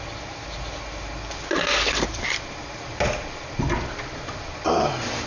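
Garlic salt shaker handled over a cooking pot: a short rattling clatter about one and a half seconds in, then a couple of single knocks and a brief rustle near the end.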